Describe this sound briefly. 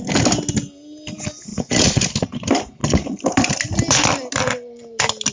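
Plastic toy trains and track pieces being handled, giving a rapid run of clicks and clattering knocks.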